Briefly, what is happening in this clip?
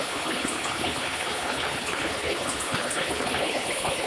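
Hot oil sizzling steadily in a pan as green gram and rice vadas deep-fry, a constant frothy hiss with faint crackle.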